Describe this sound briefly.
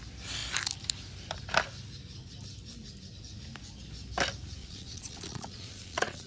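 Ears of corn being dropped and set by hand into the cargo bed of a miniature RC truck: short knocks and scrapes at irregular intervals, about a dozen in all.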